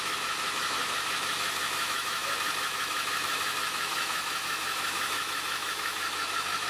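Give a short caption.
Ford F-350 diesel pickup engine running steadily at idle.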